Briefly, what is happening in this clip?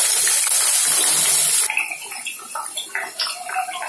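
Alu vadi (colocasia leaf rolls) deep-frying in hot oil.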